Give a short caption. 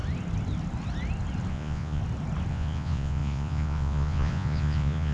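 Open-air ambience on the water: a steady low rumble of wind on the microphone, with faint scattered bird chirps.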